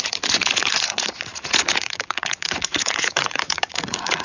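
Plastic blind-bag packaging crinkling and crackling in the hands as it is handled, a quick irregular run of small crackles.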